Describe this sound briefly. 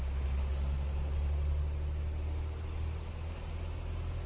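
Truck engine running steadily while driving, heard from inside the cab.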